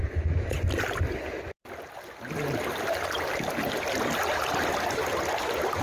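Shallow stream water running and trickling steadily around a stone. Before a brief cut to silence near two seconds in, there is a low rumble with a few light knocks.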